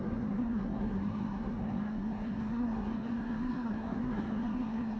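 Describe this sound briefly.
Enclosed cabin motorcycle's engine droning steadily with road and wind noise, heard from inside the cabin while cruising at constant motorway speed.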